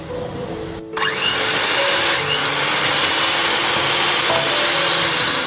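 Electric hand mixer starting suddenly about a second in and running steadily, its wire beaters creaming cubed butter with granulated erythritol in a glass bowl. Before it, a quieter stretch while the granulated erythritol is poured over the butter.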